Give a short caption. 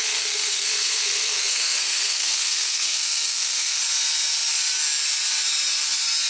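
Bosch GWS 800 angle grinder (800 W, 4-inch) cutting a 10 mm steel rebar with an abrasive cutting wheel: a loud, steady grinding hiss.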